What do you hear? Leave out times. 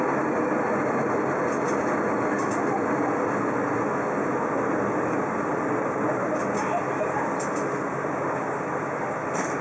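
Diesel railcar running along jointed single track, heard from the driver's cab: a steady engine drone and wheel rumble, with a few pairs of short clacks as the wheels cross rail joints.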